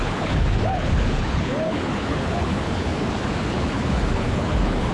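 Waterfall in full flow rushing over rocks: a steady, loud rush of water.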